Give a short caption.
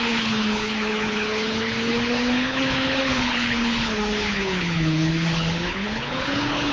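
CLAAS Jaguar 940 self-propelled forage harvester running under load while chopping grass.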